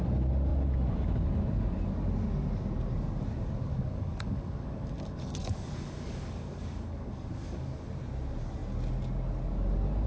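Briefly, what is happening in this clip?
Low rumble of a car driving, heard from inside the cabin, swelling and easing a few times.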